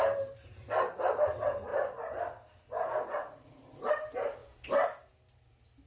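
Pet dogs barking in five loud bouts, stopping about five and a half seconds in. They are set off by the bin men collecting outside.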